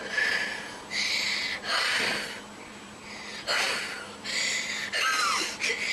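Birthday-cake candles being blown out: a string of about eight short, breathy puffs of air, each under a second long.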